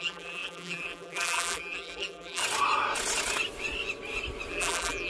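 Several short bursts of rapid camera shutter clicks, over a run of short, shrill crowned lapwing calls repeated again and again as the birds mob a perched tawny eagle.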